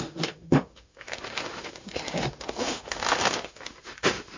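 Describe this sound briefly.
Close crinkling and rustling of a clear plastic bag of ribbon scraps being handled.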